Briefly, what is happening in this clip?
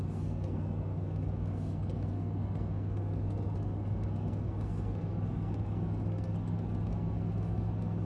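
Steady low drone of engine and road noise inside the cabin of a moving pickup truck.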